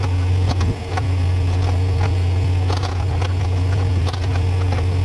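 Mini excavator's diesel engine running with a steady low drone, with irregular clicks and scrapes as its bucket digs into dry soil.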